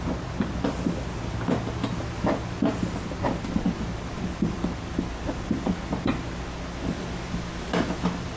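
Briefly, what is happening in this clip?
Irregular metallic clicks and light knocks of a hand wrench working the bolts on a Gorilla Cart's steel frame as they are tightened during assembly.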